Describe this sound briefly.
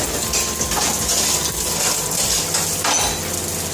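Cod fillet frying in oil in a nonstick frying pan: a continuous sizzling crackle.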